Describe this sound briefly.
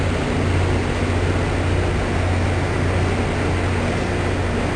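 LORAM RG311 rail grinder passing at work, its grinding stones on the rail making a continuous loud grinding hiss over a steady low hum from its engines.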